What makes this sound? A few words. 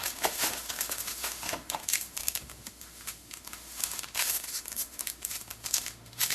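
foil wrapper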